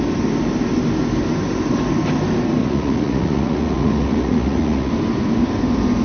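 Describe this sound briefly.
Forced-air kerosene or diesel space heater running: a loud, steady fan-and-burner noise that starts suddenly and holds evenly, with a faint steady tone in it.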